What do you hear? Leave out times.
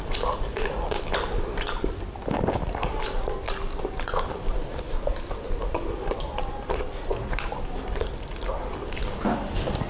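A person eating pav bhaji close to the microphone, biting and chewing bread rolls with vegetable mash, with many irregular sharp mouth clicks.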